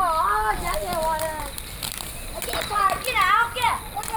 雲林縣水林鄉蕃薯村 - small Town
Walking in the small streets, Traffic Sound, Kids playing firecrackers, Firecrackers sound, Motorcycle Sound, Binaural recordings, Zoom H4n+ Soundman OKM II